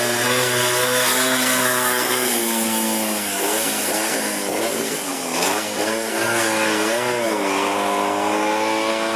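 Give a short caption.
Fiat 126 slalom race car's engine revving hard, the note climbing and falling again and again as the driver accelerates, shifts and lifts between the cones.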